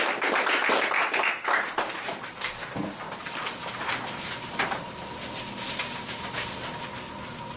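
Audience applauding, dying away about one and a half seconds in. After that there is soft rustling and a few small knocks and creaks as the pianist settles onto the piano bench, with a faint steady high tone underneath.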